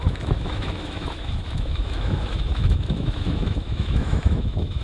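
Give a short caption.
Wind buffeting an action camera's microphone during a mountain bike descent at speed, a steady low rumble. Many small knocks and rattles come from the bike running over a rough dirt trail.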